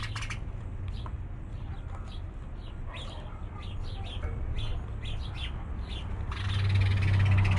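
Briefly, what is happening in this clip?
Small birds calling with many short repeated calls around hanging bird feeders.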